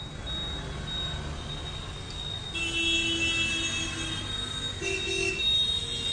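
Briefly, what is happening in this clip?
Road traffic rumbling steadily, with a thin high whine running throughout. Vehicle horns sound over it.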